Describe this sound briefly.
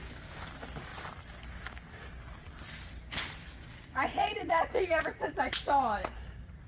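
A shovel chopping into garden soil and roots: scattered sharp strikes.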